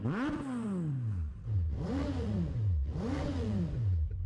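Suzuki Bandit motorcycle inline-four engine, fitted in a small van, free-revved three times in neutral. Each rev climbs quickly and falls straight back to idle.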